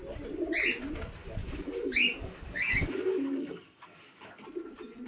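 Domestic pigeons cooing continually, with three short, high chirping calls from cockatiels in the first half.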